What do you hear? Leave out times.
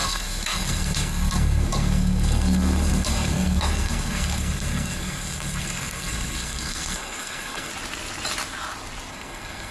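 Minced pork and tomatoes sizzling in a metal wok as they cook down, with a metal spatula stirring and scraping and clacking sharply against the pan at irregular moments.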